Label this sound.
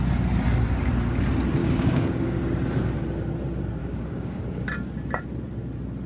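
vehicle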